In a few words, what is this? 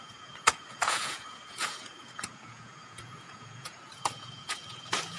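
insects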